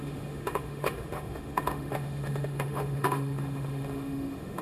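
Irregular light metallic clicks and clinks as a Toyota A340 transmission's second clutch housing is worked down into the case over the low-reverse clutch plates, about a dozen in all, a few in quick pairs.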